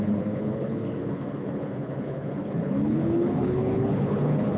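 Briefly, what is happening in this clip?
Iveco Crossway LE bus's Cursor 9 six-cylinder diesel engine, heard from inside the bus. The revs rise and fall in several short swells.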